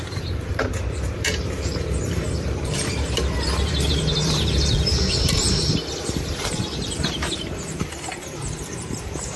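Scattered light metallic clinks of a ladle against a metal cooking pot and steel plates as food is served, over a low rumble that drops away about six seconds in. A brief high chirp sounds about halfway through.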